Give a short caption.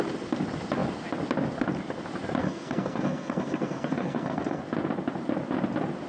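A rapid barrage of aerial firework shells bursting: dense, overlapping booms and crackles.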